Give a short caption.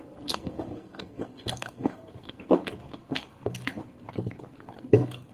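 Two people biting into and chewing fried samosas: crisp pastry crunching and wet chewing in irregular bites, with a few louder crunches.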